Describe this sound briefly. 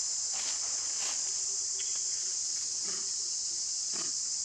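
Steady high-pitched insect drone.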